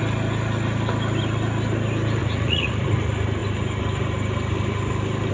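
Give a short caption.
Motorcycle engine running steadily while riding.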